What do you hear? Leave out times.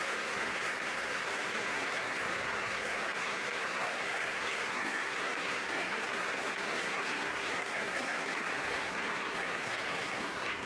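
Concert-hall audience applauding as the band's final chord dies away.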